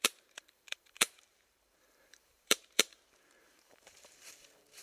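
Airsoft guns firing single shots: about half a dozen sharp cracks spread over the first three seconds, some close and loud, some fainter. Faint rustling follows near the end.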